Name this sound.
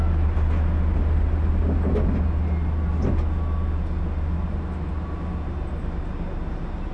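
monorail train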